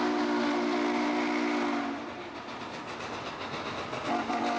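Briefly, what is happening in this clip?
Steam whistle of Western Maryland 734, a 1916 Baldwin 2-8-0 steam locomotive, sounding a chord in two long blasts with a short break between them.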